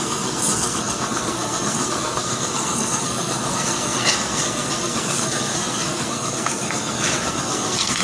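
Burner flame hissing steadily under a pot of molten babbitt metal, with a few faint light clicks.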